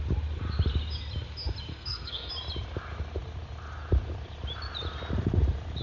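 A small bird singing short, high twittering phrases, two spells of them, over scattered low bumps and a faint rumble.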